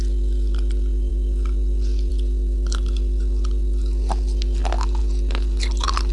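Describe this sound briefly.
Close-miked biting and chewing of a dry, chalky block.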